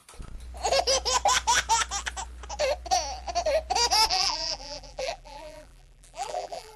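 High-pitched children's laughter in rapid repeated bursts, fading away near the end, over a steady low hum.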